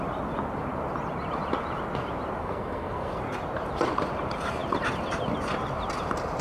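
Tennis ball struck by a racket: a sharp serve about three and a half seconds in, then a return a second later and another shot near the end, with a shoe scuff on the court and a faint ball bounce before the serve. Steady outdoor background hiss runs beneath.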